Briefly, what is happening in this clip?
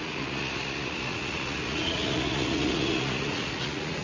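Heavy diesel trucks and motorcycles passing close by on a busy highway, engines running and tyres on the road.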